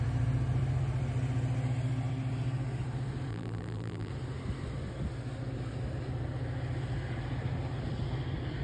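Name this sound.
diesel locomotive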